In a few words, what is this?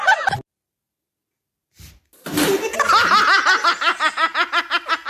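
laughter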